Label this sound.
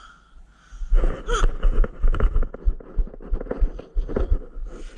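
footsteps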